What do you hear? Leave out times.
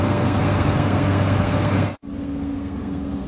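Komatsu PC210-8 excavator's six-cylinder diesel engine running, heard close up at the hydraulic pump compartment.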